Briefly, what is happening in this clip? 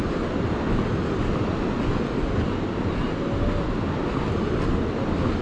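Steady wind buffeting the microphone with the wash of the sea beneath it, a constant rumbling roar that flutters in level.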